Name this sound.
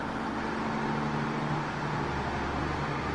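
engine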